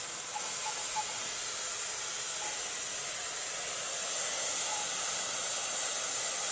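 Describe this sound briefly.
Handheld hair dryer switching on abruptly and blowing at a steady level, a strong high-pitched hiss of air.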